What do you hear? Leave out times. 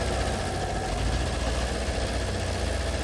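Heavy diesel engines of a Belarus MTZ tractor and a Ural six-wheel truck running under load in deep snow.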